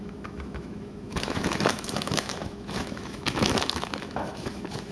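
Plastic bag of shredded cheese crinkling in irregular bursts as a hand reaches in and pulls out a handful. It starts about one and a half seconds in.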